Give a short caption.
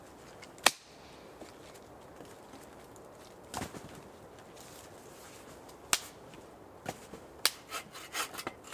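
Hand saw cutting a dead branch for firewood in quick, even back-and-forth strokes.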